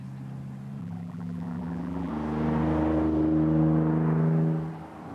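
An engine running at a steady pitch, growing louder over about four seconds, then dropping away sharply about five seconds in.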